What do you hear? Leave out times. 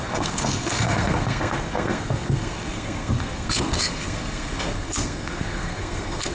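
Pets moving about on the floor: quiet scuffling and light pattering, with a few sharp clicks.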